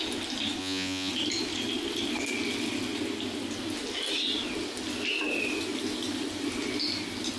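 Breaded potato patties (aloo tikki) shallow-frying in hot oil in a pan: a steady, fairly quiet sizzle with a few faint pops.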